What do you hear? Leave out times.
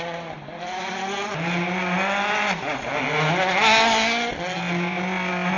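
Citroën DS3 WRC rally car's turbocharged four-cylinder engine revving hard, its pitch rising and dropping again and again as the throttle is worked, with tyres squealing as the car slides on tarmac.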